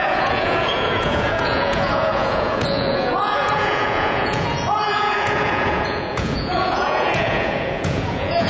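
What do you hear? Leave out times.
Basketball game sounds in an echoing gym: a ball bouncing on the court amid many overlapping voices of players and spectators.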